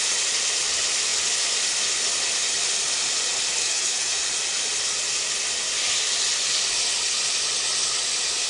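Thin slices of marinated beef frying in hot oil in a nonstick pot: a steady sizzle.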